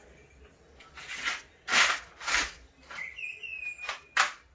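Paslode cordless framing nailer being handled and readied: a series of sharp metallic clacks and clicks, loudest about two seconds in and again near the end, with a brief high, slightly falling whine a little after three seconds.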